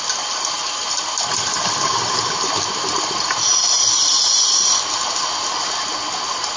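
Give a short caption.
Scuba regulator exhaust bubbles heard underwater.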